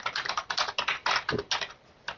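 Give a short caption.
Typing on a computer keyboard.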